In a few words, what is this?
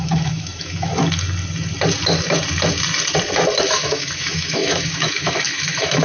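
frying pan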